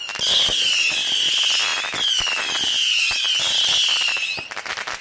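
Fireworks going off: a string of about five whistles, each falling in pitch, over many sharp pops and crackles. Near the end there is a dense burst of crackling.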